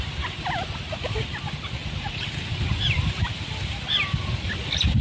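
Grey francolins giving soft, short chirping and clucking calls, scattered throughout. A loud low thump near the end.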